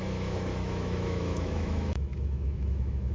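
Car engine heard from inside the cabin, its revs falling gradually for about two seconds, then an abrupt cut to a steady, deeper low rumble.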